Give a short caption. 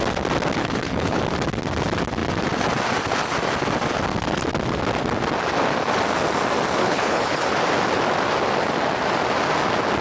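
Wind rushing over the microphone at downhill-skateboarding speed, mixed with road noise of wheels rolling on asphalt.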